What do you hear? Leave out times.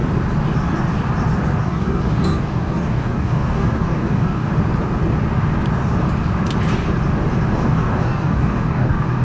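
Interior running noise of a Régiolis B 84500 bi-mode train on the move, working on its diesel engines: a steady low rumble of the engines, wheels and track.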